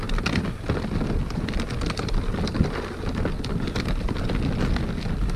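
Wind buffeting the microphone outdoors: a steady low rumble with many small crackles through it.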